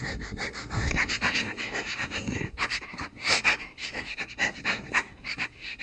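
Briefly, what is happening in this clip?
A girl imitating a dog, panting rapidly with her tongue out close to the microphone.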